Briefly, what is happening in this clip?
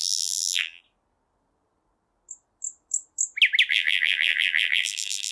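Nightingale singing.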